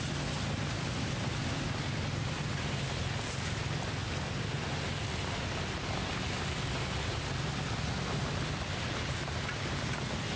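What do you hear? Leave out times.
Steady rain falling, heard as an even hiss, with a low hum of passing motorbike traffic underneath.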